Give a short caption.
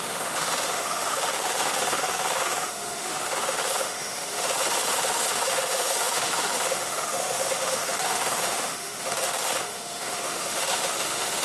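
Scroll saw running with its blade cutting through a wooden board. The sound swells and dips repeatedly as the wood is fed and turned against the blade.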